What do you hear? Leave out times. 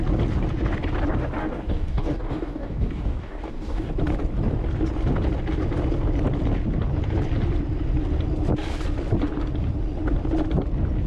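Wind rushing over the camera microphone on a fast mountain-bike descent, with the tyres rolling and the bike rattling over a rocky dirt trail. Sharp knocks from bumps are scattered through it.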